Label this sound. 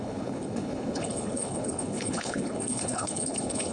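splashing water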